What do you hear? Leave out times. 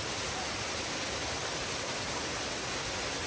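Steady rush of a small tiered waterfall, water cascading down stepped rock ledges into pools.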